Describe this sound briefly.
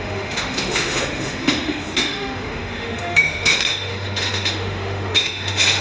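A blue-and-gold macaw eating a piece of künefe: irregular sharp clicks and crunches from its beak, with an occasional clink and a steady low hum underneath.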